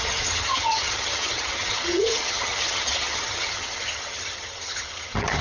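Steady rain falling on wet pavement, an even hiss, with a couple of faint brief chirps early on and a sharp click near the end.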